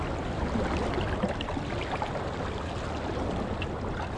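Calm sea water lapping and trickling among the rocks at the foot of a rock wall, a steady gentle wash with faint scattered ticks.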